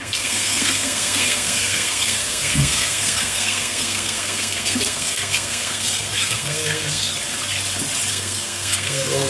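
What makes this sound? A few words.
water tap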